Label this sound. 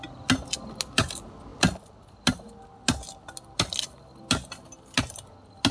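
hand tool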